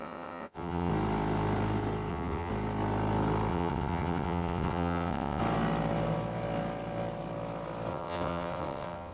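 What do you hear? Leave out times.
Small outboard motor of an inflatable dinghy running under way, a steady engine tone.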